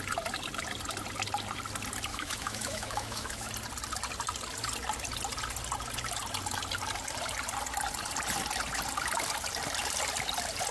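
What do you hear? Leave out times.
Small woodland creek trickling over rocks. Several sharp knocks, from the RC rock crawler's tyres and chassis on the rocks, break through the water sound.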